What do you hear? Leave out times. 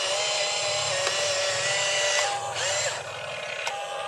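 Radio-controlled toy excavator's electric motors whining as the arm digs dirt and the upper body swings round to the dump truck.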